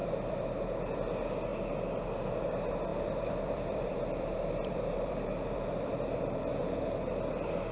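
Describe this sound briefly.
Steady drone of a diesel train's engine idling at a station platform.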